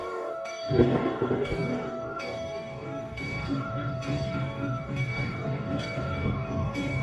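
Steam locomotive running, with a sudden loud burst about a second in, followed by a steady rhythmic beat from its wheels and running gear.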